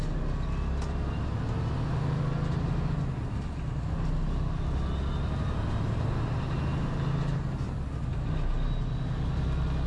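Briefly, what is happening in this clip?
Semi-truck's diesel engine and road noise while driving: a steady low drone, with faint whines that rise and fall in pitch over it.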